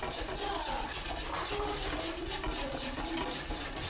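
Wire balloon whisk beating flour and water into a soft mandazi dough in a bowl, the wires clicking against the bowl in rapid, regular strokes, about five a second.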